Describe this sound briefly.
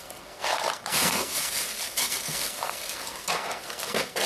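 Frozen food being handled in a chest freezer: irregular rustling and crinkling of plastic bags around hard frozen packs, with plastic tubs knocking against them.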